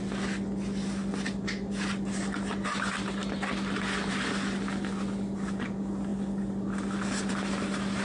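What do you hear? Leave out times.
Zippers and Oxford fabric of a laptop backpack being handled: scratchy rustling and zipping.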